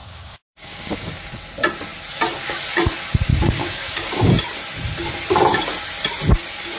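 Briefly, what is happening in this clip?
Diced potatoes frying in a kadai over a gas flame: a steady sizzle with a spatula scraping and knocking against the pan as it stirs.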